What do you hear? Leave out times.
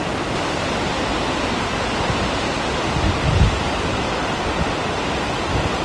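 Gullfoss waterfall: a steady rush of falling water.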